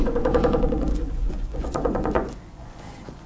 Sound effects > Other mechanisms, engines, machines
Handsaw Beam Plank Vibration Metal Foley 14
twang, metal